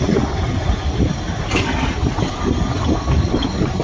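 Narrow-gauge Ffestiniog Railway passenger coaches rolling slowly past: a steady low rumble from the wheels, with frequent short knocks and one sharper clank about two seconds in.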